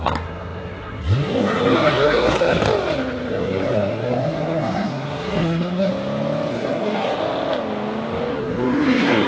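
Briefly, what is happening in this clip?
Several performance cars accelerating hard past one after another, their exhausts revving up and dropping back through gear changes.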